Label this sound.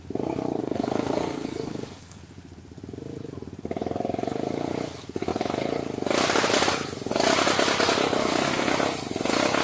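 quad bike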